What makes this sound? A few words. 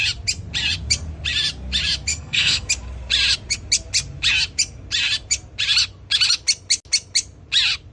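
shrike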